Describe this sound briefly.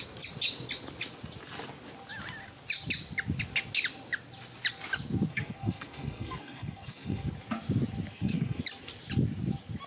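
Outdoor ambience: a steady high-pitched whine throughout.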